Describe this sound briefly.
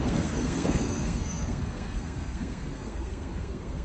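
ČKD ChME3T shunting diesel locomotive, with its six-cylinder diesel engine, running past.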